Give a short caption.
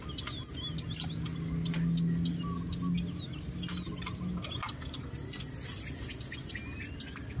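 Scattered sharp clicks and a light jingling rattle, with small birds chirping in the background.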